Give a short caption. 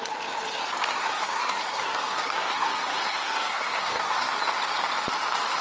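Pot of nettle soup boiling over a small wood-burning camp stove, a steady bubbling hiss with scattered faint ticks.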